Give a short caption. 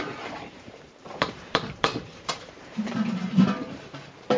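A metal ladle stirring in a metal cooking pot, clinking and scraping against it in a string of sharp, irregular knocks.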